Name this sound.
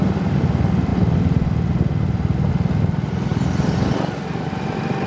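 motorcycle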